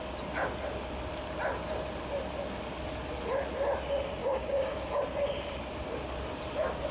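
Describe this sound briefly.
A dog barking in several short runs of barks, over a steady hum.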